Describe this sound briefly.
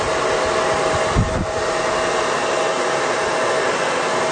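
Handheld hair dryer blowing hair dry over a round brush: a steady rush of air with a steady whine, dipping briefly a couple of times.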